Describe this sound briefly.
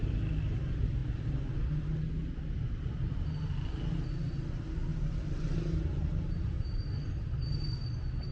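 City street traffic: a steady low rumble of cars running along the road beside the sidewalk.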